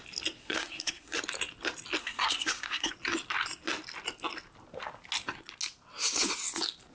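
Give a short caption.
Close-miked chewing of spicy ramyun noodles, with many small wet clicks, broken by two loud noodle slurps.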